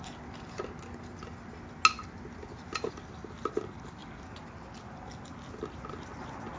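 Virginia opossum eating pieces of an ice cream drumstick cone from a pet dish: scattered crunching clicks, with one sharp, ringing clink against the dish about one and a half seconds in.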